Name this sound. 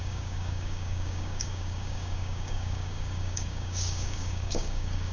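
craft tool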